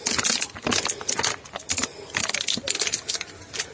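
Footsteps crunching and scuffing on a gritty concrete path: a string of irregular sharp clicks.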